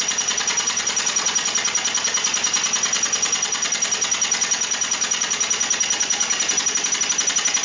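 Honda 3.0-litre V6 engine running with the number 3 spark plug removed: loud, rapid, even puffing of gas through the open spark plug hole, blowing out the shavings left from tapping the new threads. It cuts off abruptly near the end.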